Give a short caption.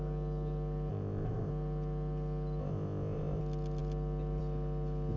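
Steady electrical mains hum with many overtones, carried through the sound system, unchanging throughout.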